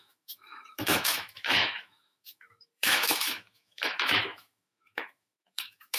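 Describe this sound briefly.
Archangel Power Tarot cards being shuffled by hand.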